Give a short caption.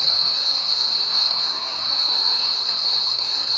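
Continuous high-pitched chorus of calling insects and frogs.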